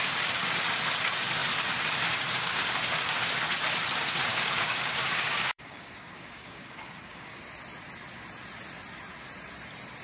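Heavy hail and rain pelting down in a loud, dense, steady patter of impacts. About five and a half seconds in it cuts to a quieter, steady patter of falling hail and rain.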